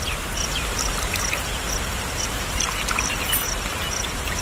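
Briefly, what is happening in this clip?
Whey trickling steadily from a hand-wrung cloth of curdled milk into a plastic bowl: the curds are being strained to make paneer.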